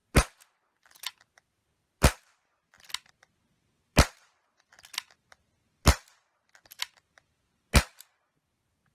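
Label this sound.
airsoft revolver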